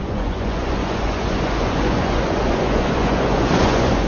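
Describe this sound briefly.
Small waves washing onto a beach.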